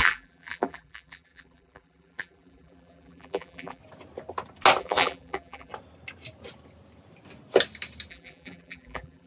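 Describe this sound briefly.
Wooden puzzle box being handled: scattered light clicks and knocks of wood on wood.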